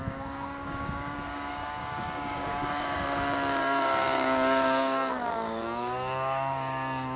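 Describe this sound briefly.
Single-cylinder two-stroke petrol engine (CRRC Pro GF26i) of a quarter-scale Yak 54 model aerobatic plane, running in flight. Its buzzing note shifts up and down with throttle and manoeuvres.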